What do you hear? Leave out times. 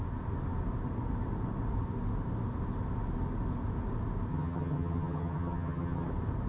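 Electric Mini Cooper SE on the move: a steady rumble of tyres and road, with no engine note, plus a faint steady tone in the upper range.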